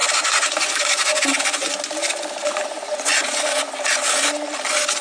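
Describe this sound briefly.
A blade cutting through thick polyurethane foam padding, a steady rasping made of many quick strokes.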